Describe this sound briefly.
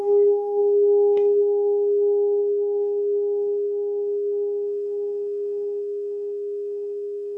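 Singing bowl ringing out as a call to silent meditation: one long, steady tone that slowly fades, with a fainter higher overtone wavering in a slow pulse.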